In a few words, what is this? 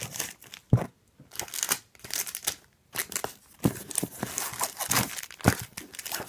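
card pack wrapper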